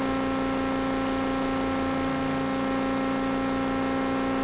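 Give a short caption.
Steady electrical hum with hiss, made of several fixed tones that never change in pitch or level: interference in the vehicle-mounted camera's audio.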